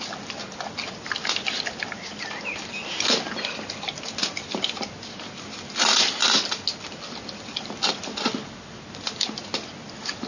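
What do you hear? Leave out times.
A dog licking and chewing the last scraps of food out of a glass dish. Sharp clicks and knocks of the glass dish break in now and then.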